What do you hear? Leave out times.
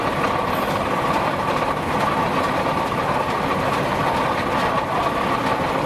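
Small steam engine running steadily, driving belt-driven sawmill machinery, with a hiss of escaping steam over a fast, even mechanical clatter and a steady hum.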